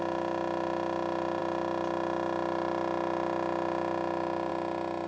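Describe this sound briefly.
Homemade 'strange engine' heat engine running on a hot plate, its balloon diaphragm with magnets on top oscillating to give a steady pitched drone.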